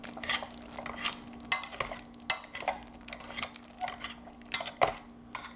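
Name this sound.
potato masher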